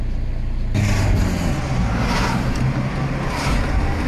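Car engine and road noise heard from inside the cabin, a steady low hum that suddenly gets louder about a second in.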